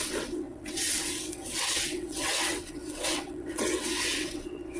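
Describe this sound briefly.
Silicone spatula stirring roasted sesame seeds into sticky caramelized brown sugar syrup in a plastic bowl.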